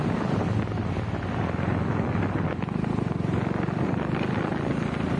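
A moving vehicle's steady engine and road noise, with wind buffeting the microphone.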